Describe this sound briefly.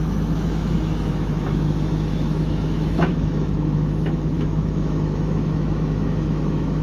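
JCB 3DX backhoe loader's diesel engine running steadily under load while the backhoe digs and swings.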